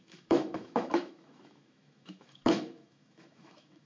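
Plastic water bottle flipped onto a cardboard cereal box, landing with sharp knocks: one about half a second in, two more close together about a second in, and the loudest about two and a half seconds in.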